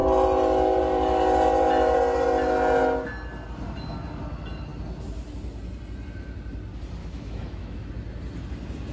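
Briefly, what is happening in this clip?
Freight locomotive's air horn sounding for a grade crossing.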